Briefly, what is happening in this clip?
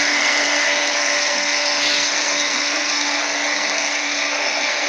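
Router motor on a CNC router running at speed while a ball-nose bit carves a finishing pass in wood: a steady whine with the hiss of cutting.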